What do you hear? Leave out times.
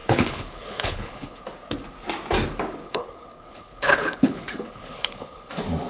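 Footsteps on a debris-strewn, broken wooden floor: irregular knocks, crunches and scrapes.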